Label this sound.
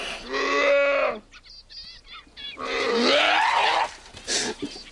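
cougar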